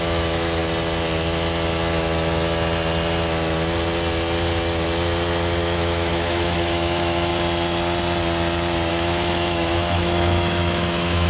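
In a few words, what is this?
hedge trimmer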